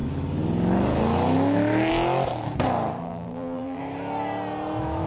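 Chevrolet Camaro's engine revving hard, its pitch climbing steadily for nearly three seconds, then a sudden break and an engine running on with a slower, gently rising pitch.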